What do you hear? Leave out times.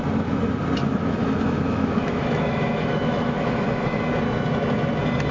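Diamond DA40 light aircraft's piston engine and propeller running steadily on the ground, heard from inside the cockpit, with a few faint ticks.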